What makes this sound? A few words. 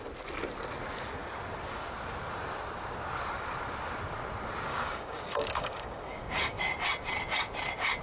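hand saw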